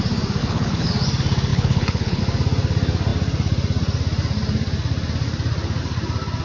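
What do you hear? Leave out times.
A small engine running steadily nearby: a low, even throb with a fast pulsing beat that stays level throughout.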